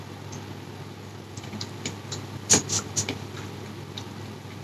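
A few faint, sharp clicks and taps from eating with a metal spoon out of a plastic tub, a small cluster of them near the middle, over quiet room tone.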